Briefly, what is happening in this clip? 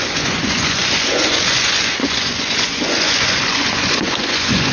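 Mountain bike riding along a dirt singletrack: steady tyre and wind noise, with scattered sharp clicks and knocks from the bike over the rough trail.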